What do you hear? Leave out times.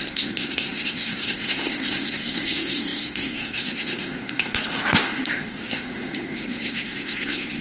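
Two thin metal rods rubbed quickly back and forth against the hair and scalp, making a rapid, even, crackly scratching.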